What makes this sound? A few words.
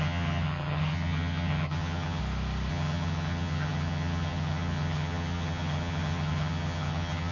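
welder engine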